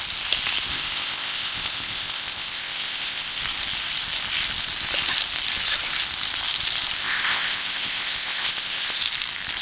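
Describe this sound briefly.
Thick sliced steak sizzling steadily in its fat on a hot iron griddle plate, with a few faint clicks.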